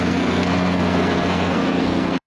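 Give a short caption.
Steady engine drone from a side-by-side utility vehicle driving close behind a John Deere 4440 tractor pulling a John Deere 568 round baler, the machines' sound blended together.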